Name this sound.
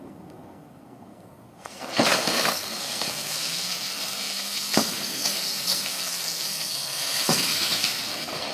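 firework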